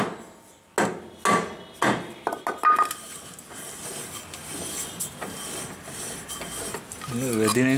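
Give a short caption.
Steel brake drum of a Bajaj three-wheeler's rear wheel being knocked around its rim with a wooden block.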